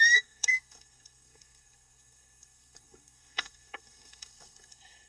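Pittsburgh floor jack squeaking twice as it is worked, the first squeak rising in pitch, then a single sharp click a little before three and a half seconds in.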